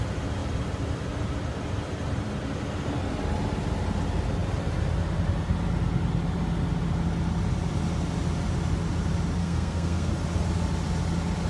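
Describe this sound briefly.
Flight Design CTSW microlight's Rotax 912 engine and propeller droning steadily, heard from inside the cockpit with airflow noise, at low approach power.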